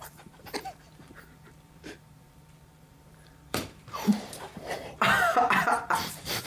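A sharp slap on the back of a neck about four seconds in, then people breaking into laughter in short loud bursts.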